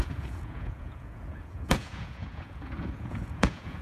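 Aerial firework shells bursting: three sharp bangs, a little under two seconds apart, over a steady low rumble.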